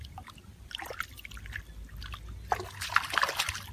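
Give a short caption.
Hands and feet sloshing and splashing in shallow muddy water, with trickling and irregular small splashes as the mud is groped through by hand for fish.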